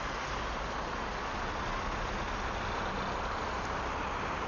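Street traffic: cars driving past on a city avenue, a steady hum of engines and tyres.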